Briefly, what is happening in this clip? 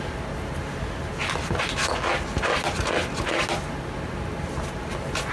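A rubber stamp being cleaned off by hand: a sharp tap.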